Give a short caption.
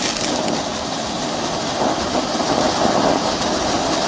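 Fan-shaped ground fountain firework spraying sparks with a steady, loud hiss.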